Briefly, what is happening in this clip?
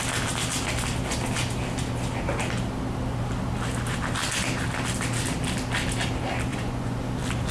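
Knife cutting through a nori-wrapped roll on a wooden cutting board.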